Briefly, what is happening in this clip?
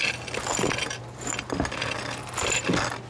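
A run of irregular light clinks and knocks, like small hard objects being handled, over a steady low hum.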